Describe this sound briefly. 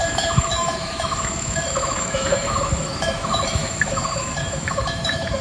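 Bells on grazing cattle clanking irregularly, over a steady high-pitched insect whine and repeated short pulsing calls from the surrounding forest.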